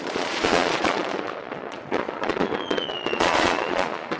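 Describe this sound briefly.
Many New Year's fireworks and firecrackers going off at once: a dense, unbroken volley of overlapping bangs and cracks.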